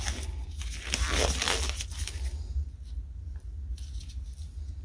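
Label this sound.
handling noise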